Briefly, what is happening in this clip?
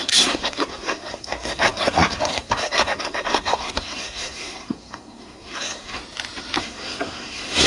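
Small knife slicing and coring a green bell pepper on a wooden chopping board: quiet, irregular crunches of the blade through the pepper flesh and light taps of the knife on the board.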